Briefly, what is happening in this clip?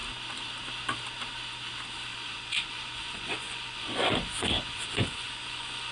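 A few short clicks and knocks as a Daisy Powerline 880 air rifle is handled and turned over on a tabletop.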